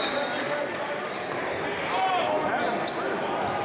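Basketball dribbled on a hardwood gym floor during live play, over steady chatter from a crowd in a large echoing gym. A few short high squeaks come about two to three seconds in, typical of sneakers on the court.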